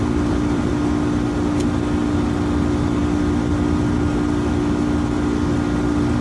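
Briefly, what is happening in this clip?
A steady mechanical hum with several fixed tones, like a motor running without change.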